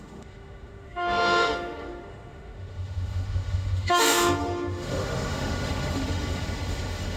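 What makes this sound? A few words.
train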